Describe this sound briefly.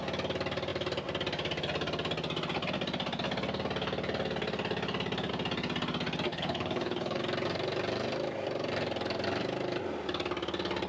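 Ford Ranger pickup's engine running rough under heavy throttle, a loud, fast, uneven rattle of firing pulses that doesn't let up. It is running poorly, which the crew puts down to the engine being short of fuel.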